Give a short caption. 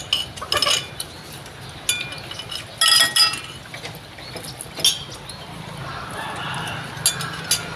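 Metal spoons clinking and scraping against plates as people eat, in scattered irregular taps.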